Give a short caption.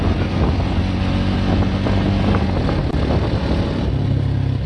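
Steady rumbling noise for most of the first two-thirds.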